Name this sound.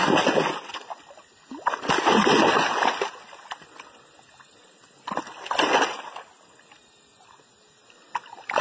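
water splashing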